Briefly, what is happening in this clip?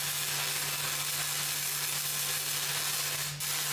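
The low, steady hum of an engine-driven welder's engine.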